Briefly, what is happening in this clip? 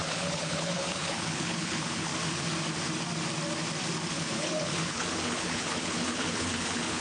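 Steady machine drone with a constant low hum and a rushing hiss over it, unchanging throughout.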